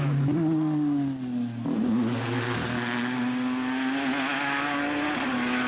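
Ford GT LM GTE race car's twin-turbo 3.5-litre EcoBoost V6 at full throttle as the car passes and pulls away. The pitch falls as it goes by, then holds and climbs slowly, with a short dip about five and a half seconds in.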